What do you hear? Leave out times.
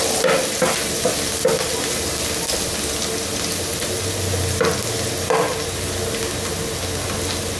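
Chopped garlic sizzling in oil in a nonstick frying pan, with a steady hiss.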